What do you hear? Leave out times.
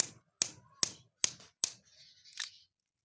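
A hammer tapping the back of a hoof knife to drive the blade into a cow's hoof horn.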